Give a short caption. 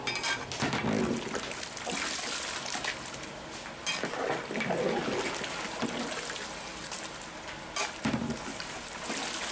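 Soaked rice splashing into a large aluminium pot of boiling broth from a slotted ladle.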